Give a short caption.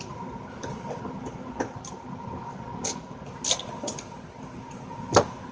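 Scattered sharp clicks and taps of hand tools on a Yamaha THR10 guitar amp's casing as it is unscrewed and taken apart.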